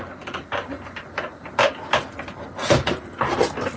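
Cardboard toy box being handled and turned over, with scattered scuffs and rustles of cardboard and wire twist ties and a sharper knock about three seconds in.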